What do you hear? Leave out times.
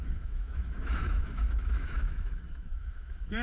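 Wind buffeting an action camera's microphone during a run down a groomed ski slope, with the hiss and scrape of snow sliding underfoot.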